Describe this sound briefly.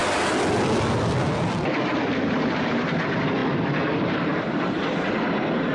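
Jet aircraft engines sounding loud and steady as airshow jets fly past overhead.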